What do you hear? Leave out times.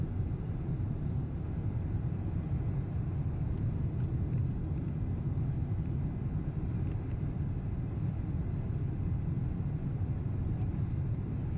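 Inside the cabin of a Boeing 747 landing: a loud, steady low rumble of the engines and rushing air.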